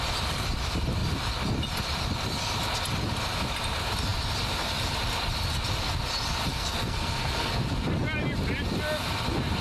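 Strong wind buffeting the microphone in a heavy, fluttering rumble, over the steady drone of an idling engine. Brief voices come in near the end.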